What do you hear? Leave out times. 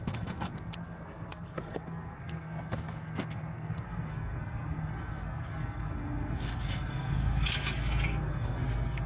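Metal tools clinking, scraping and rattling as they are handled around a car's brake caliper: scattered sharp clicks, over a steady low hum.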